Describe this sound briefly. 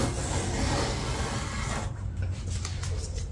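Blue painter's tape being peeled off a truck's painted steel bed panel.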